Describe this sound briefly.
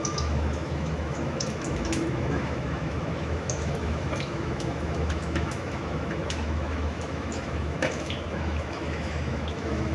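Besan bari (gram-flour dumplings) deep-frying in oil in a kadhai.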